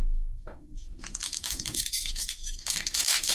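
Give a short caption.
Foil trading-card pack wrapper of a Panini Prizm basketball retail pack being torn open and crinkled by hand.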